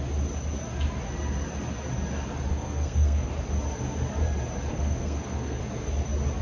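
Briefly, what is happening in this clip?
Insects trilling in one steady high continuous tone, over a low rumble.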